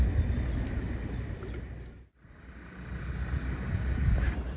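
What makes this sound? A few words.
fishing rod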